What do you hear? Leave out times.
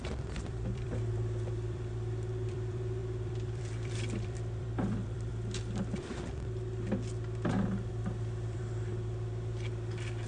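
Kubota KX040-4 mini excavator's diesel engine running under load, driving a hydraulic forestry mulcher head as it chews brush: a steady drone with a hum from the mulcher drum, broken by scattered cracks and snaps of wood.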